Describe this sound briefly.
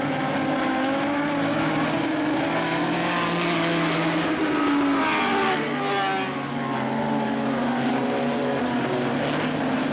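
Several Lightning Sprint cars, small winged dirt-track sprint cars, running laps together. Their engines rise and fall in pitch again and again as they rev down the straights and ease off into the turns, the notes overlapping.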